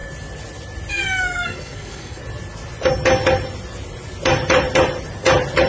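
A cat meows once, falling in pitch. From about three seconds in, it paws at a door's metal sliding bolt and padlock, rattling them against the wooden door in three quick clusters of sharp metallic knocks with a ringing tone.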